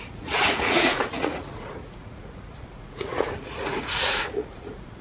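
Soft rustling of a diamond painting canvas being handled and flexed by hand: two spells of it, about half a second in and again past the middle.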